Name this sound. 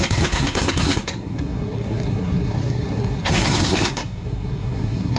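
impact wrench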